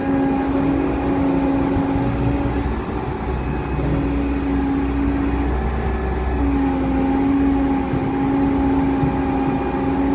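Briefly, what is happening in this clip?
Diesel engine and hydraulics of an 8-ton Terex wheel excavator running steadily under working load while its rotate bucket spreads gravel. The engine note firms up and eases off several times as the hydraulics take and release load.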